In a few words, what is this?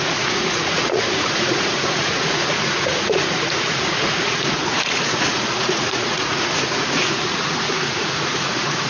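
stream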